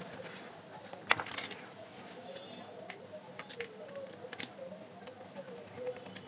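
Scattered faint clicks and ticks of a small screwdriver turning screws into the plastic housing of a JBL Flip 2 Bluetooth speaker, with a slightly louder click about a second in.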